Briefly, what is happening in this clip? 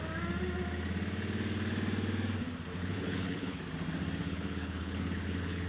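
A few knocks.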